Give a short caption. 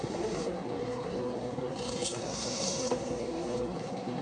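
Drill press running with a steady hum while a number 30 bit drills holes through a carbon fiber plate.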